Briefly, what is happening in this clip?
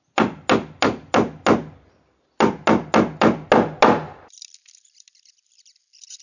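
Hammer driving nails into wooden roof shingles.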